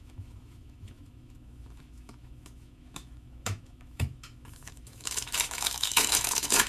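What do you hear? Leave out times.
Foil wrapper of a Bowman Chrome trading-card pack being torn open and crinkled in two bouts.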